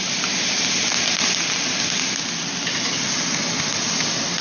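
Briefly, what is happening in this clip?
Marinated flanken-cut beef ribs sizzling on a charcoal kettle grill over hot mesquite.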